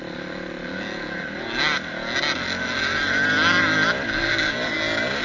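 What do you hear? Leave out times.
Dirt bike engine being ridden on a trail, its pitch rising and falling as the throttle opens and closes through the gears.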